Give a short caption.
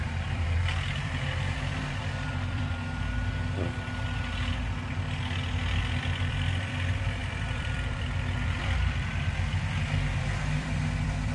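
Caterpillar 320 hydraulic excavator's diesel engine running under digging load, with a thin high hydraulic whine that steps slightly down and up in pitch as the boom and bucket work, and a few light clanks.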